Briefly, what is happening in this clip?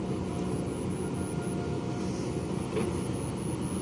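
JCB backhoe loader's diesel engine running steadily while the backhoe arm digs mud, with a few sharp knocks from the digging.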